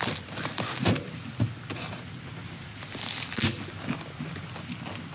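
Pliers gripping and twisting steel hog rings off a car seat's spring frame: a few sharp metal clicks and snaps over faint rustling of the leather cover and coir padding, the loudest snap a little past halfway.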